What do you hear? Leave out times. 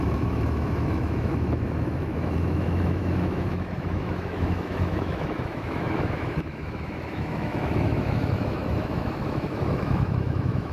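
Steady road and vehicle noise recorded while travelling along a city street.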